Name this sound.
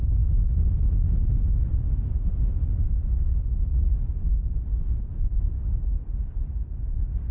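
wind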